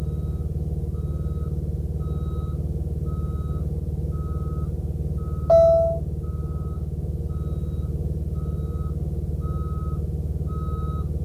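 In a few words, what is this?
backup alarm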